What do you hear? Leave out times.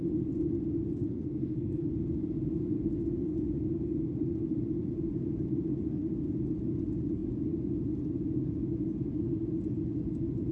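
Steady low drone inside the cabin of a Boeing 737 airliner in flight: jet engine and airflow noise heard from a window seat.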